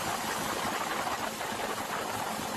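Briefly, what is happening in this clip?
Steady engine hum and road noise of a vehicle driving at speed on an open road.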